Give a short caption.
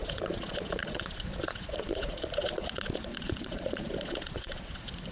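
Underwater sound heard through a submerged camera: a constant crackle of tiny clicks over a thin, steady high hum.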